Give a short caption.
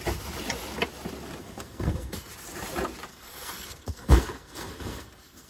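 A person handling a backpack and moving about: rustling of clothing and pack fabric, with footsteps and several sharp knocks.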